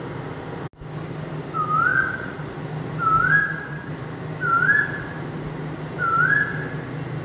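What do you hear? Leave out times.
Asian koel calling.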